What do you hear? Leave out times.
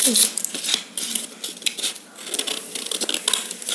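Scissors snipping through folded paper in a series of short, irregular cuts, with paper rustling between them.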